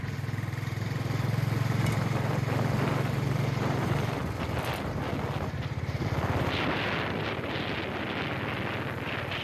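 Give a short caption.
A vehicle's engine running as it drives along a rough dirt track, with wind rushing over the microphone and short knocks from the bumps.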